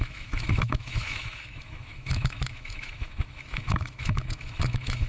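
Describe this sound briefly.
Mountain bike descending a rocky trail, picked up by a GoPro riding with it: irregular knocks and rattles as the bike jolts over rock and dirt, over a constant low rumble of tyres and wind.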